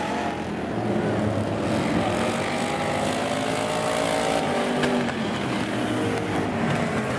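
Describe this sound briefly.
Engines of a pack of race cars and trucks running hard around an oval speedway, their pitches rising and falling as they accelerate and lift through the turns.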